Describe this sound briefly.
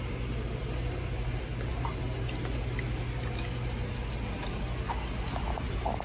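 A basset hound's wet, drooly mouth smacking.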